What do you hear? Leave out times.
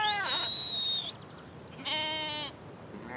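Schoonebeeker sheep bleating: four separate bleats of different pitch from several animals, the third one lower. The first bleat is the loudest.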